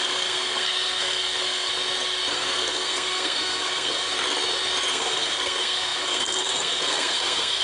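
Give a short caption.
Electric hand mixer running steadily, its beaters whipping heavy cream in a glass bowl toward stiff peaks, with a constant motor hum and high whine.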